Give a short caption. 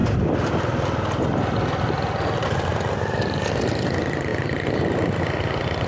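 Road traffic going by.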